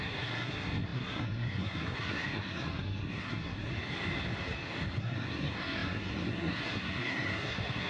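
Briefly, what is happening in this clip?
Long train of coal hopper wagons rolling past on steel rails.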